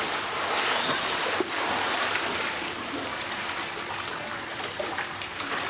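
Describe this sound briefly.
Children splashing and kicking in a swimming pool: a continuous wash of splashing water with scattered small slaps.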